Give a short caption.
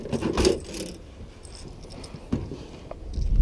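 Wind buffeting the microphone, with a scatter of light metallic clicks, rattles and knocks from fishing tackle being handled in an aluminium boat.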